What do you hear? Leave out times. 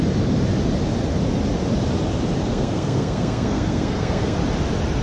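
Big ocean surf breaking and foam washing up the sand in a steady rush, with wind rumbling on the microphone.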